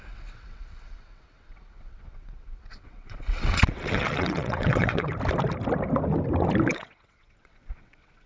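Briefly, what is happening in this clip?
Jet ski engine idling.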